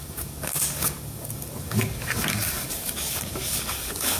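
Mostly near silence, with a few faint, brief rustles and taps from a cross-stitch pattern leaflet in a clear plastic sleeve being handled.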